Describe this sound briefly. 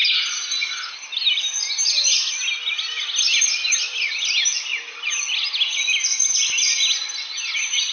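A continuous chorus of many small birds chirping and singing over one another, all high-pitched, swelling and fading irregularly.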